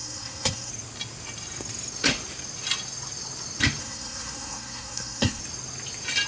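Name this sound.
wood knocking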